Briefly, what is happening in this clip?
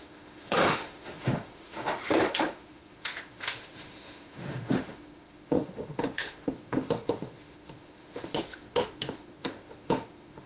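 Metal hand tools clinking and clattering in irregular knocks and rattles as pliers are worked at a stand mixer's planetary shaft and picked out of a tool bin.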